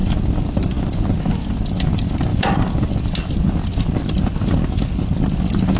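Close-up recording of a fire burning in a fireplace, played dry without any effect: a steady low rumble of flames with scattered sharp crackles and pops, one louder pop about two and a half seconds in.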